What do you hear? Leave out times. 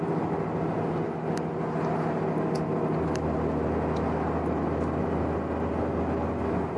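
Volvo Olympian double-decker bus heard from inside the passenger saloon, cruising steadily at speed.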